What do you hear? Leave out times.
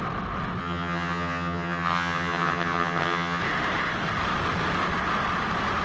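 Loud, steady freefall wind rushing over a skydiver's camera microphone.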